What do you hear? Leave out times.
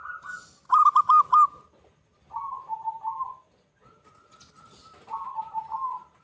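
Zebra dove (perkutut) cooing loudly.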